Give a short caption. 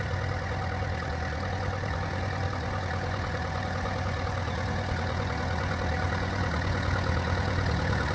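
Fordson E27N tractor engine running steadily while pulling a plough, growing gradually louder as the tractor comes closer.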